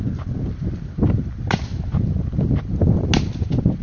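Sharp cracking strikes about every second and a half, with lighter knocks between, over a steady low rumble.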